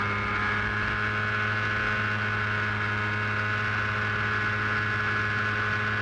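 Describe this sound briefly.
Aeroshute powered parachute's engine and propeller throttled up for takeoff.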